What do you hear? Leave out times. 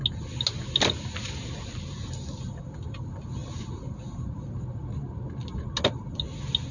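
Steady road and engine noise inside a moving car's cabin, a low rumble with hiss, broken by many short scattered clicks and ticks.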